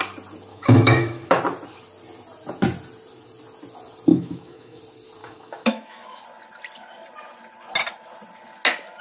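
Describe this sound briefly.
Glass bowls and dishes clinking and knocking against a stone countertop as they are handled and set down.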